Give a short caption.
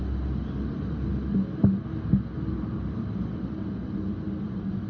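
Room ambience: a steady low rumble under faint murmured voices.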